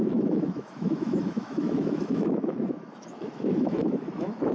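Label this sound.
wind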